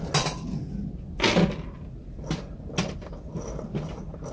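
Loose metal screws being scooped up by hand off a rubber floor mat, clinking and clattering together, with two louder clatters about a third of a second and one and a half seconds in and a few lighter clinks after.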